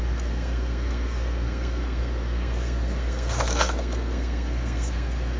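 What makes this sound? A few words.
metal clicks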